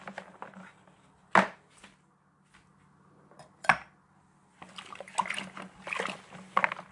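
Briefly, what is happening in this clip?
A hand sloshing and scrubbing foamy liquid around the inside of a plastic fermenting bucket.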